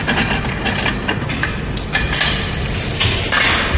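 Small, irregular metal clicks and ticks as a hex key turns the screws of a connecting strip joining two sections of a metal rail, with a louder cluster of clicks near the end.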